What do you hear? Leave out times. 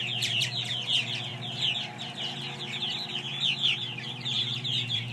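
A large flock of purple martins calling as they circle their colony houses: a dense, continuous chatter of quick, downward-sliding chirps.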